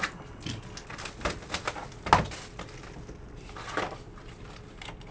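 Cardboard hobby box of trading-card packs being handled and opened: scrapes, rustles and light knocks of cardboard, with one sharp knock about two seconds in.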